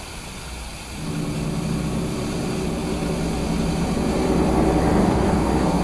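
Steady mechanical hum of an engine or motor that starts about a second in and grows slightly louder.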